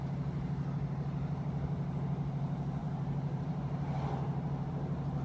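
Class 156 diesel multiple unit's Cummins diesel engine running steadily under way, a low droning hum heard from inside the carriage. A brief rushing swell comes about four seconds in.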